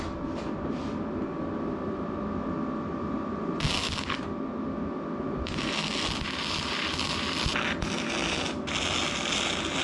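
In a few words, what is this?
welder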